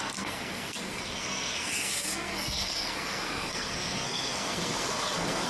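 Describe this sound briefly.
Eating noodle soup with a metal spoon.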